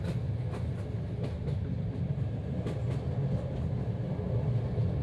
West from Lembork - train passing
(binaural) train stopped in order to let an other train pass. it went by like a flash. the train i was on slowly starts to roll towards the station.
14 August 2014, 23:22